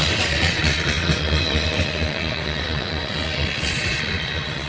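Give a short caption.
Loaded covered hopper grain cars of a freight train rolling past: a steady rumble and rattle of steel wheels on rail.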